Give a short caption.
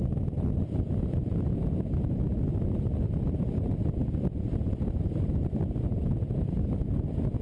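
Loud, steady wind buffeting on the microphone mixed with road rumble, heard from a camera mounted on a bike rack on a moving vehicle.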